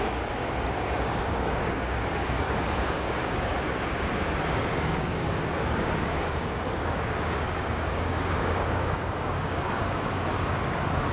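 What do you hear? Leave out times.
Airbus A380's four Rolls-Royce Trent 900 jet engines running at taxi power: a steady, loud rush with a constant high whine and a low hum.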